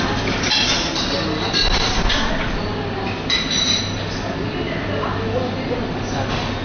essen, porscheplatz, cafe
Inside a cafe, bakery. The sound of the coffee machine, dishes and people - recorded in the late afternoon.
Projekt - Stadtklang//: Hörorte - topographic field recordings and social ambiences